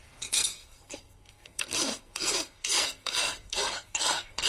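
Farrier's rasp drawn in quick strokes over the hoof wall and clenches of a shod horse's foot, about two rasping strokes a second starting about two seconds in. A single sharp click comes about half a second in.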